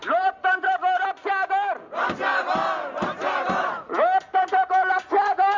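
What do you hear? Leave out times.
A crowd of protesters shouting slogans together in short, repeated phrases, led by a man on a microphone.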